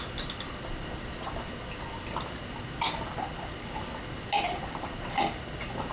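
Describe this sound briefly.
People gulping down drinks from glasses.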